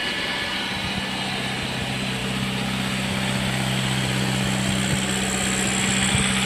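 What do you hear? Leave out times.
Massey Ferguson 5455 tractor's diesel engine running steadily while it drives an NC Super 3500 slurry agitator.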